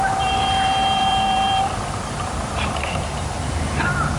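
A vehicle horn sounds once, a single steady note held for about two seconds and ending near the middle, over the low, steady running of a Peterbilt truck's diesel engine as it pulls a railcar along the tracks.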